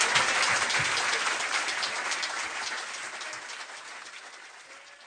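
Audience applause fading out steadily to silence.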